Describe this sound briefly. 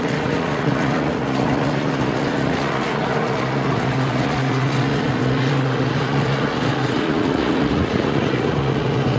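Light two-bladed police helicopter flying low overhead: a steady engine and rotor drone whose pitch shifts a little as it moves.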